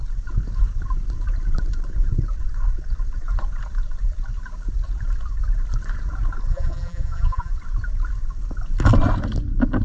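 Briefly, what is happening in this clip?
Underwater sound picked up by an action camera in its waterproof housing.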